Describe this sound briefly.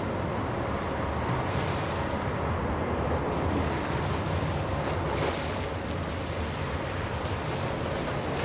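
Jet engine noise from a departing-view Airbus A320ceo on final approach with gear down, a steady rush with a faint whine underneath.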